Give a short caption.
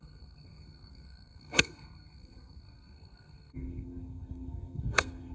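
Golf club heads striking golf balls on full swings.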